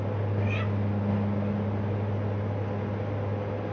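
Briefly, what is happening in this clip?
Cabin drone of a Dash 8-Q400 turboprop climbing after takeoff: the engines and six-bladed propellers give a steady low hum with a fainter higher tone above it.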